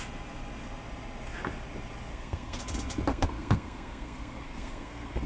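A few light clicks and knocks of handling, clustered in the middle, over a faint steady low hum.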